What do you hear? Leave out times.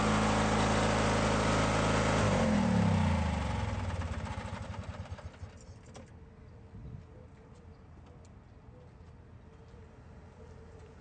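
Small gasoline engine of a skid-mounted Waterous fire pump running steadily.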